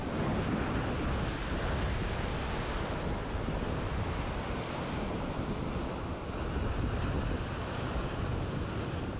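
Surf breaking and washing over a rocky shore, a steady rush with wind buffeting the microphone.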